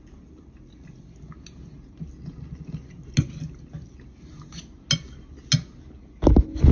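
A fork clinking against a ceramic dinner plate a few times while food is taken from it. Near the end comes a louder low rumbling thud.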